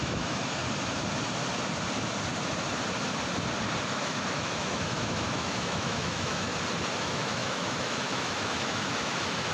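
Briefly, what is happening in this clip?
Whitewater mountain river rapids rushing over boulders: a loud, steady roar of churning water.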